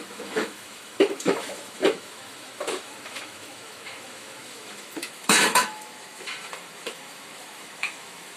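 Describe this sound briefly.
A series of scattered knocks and clinks.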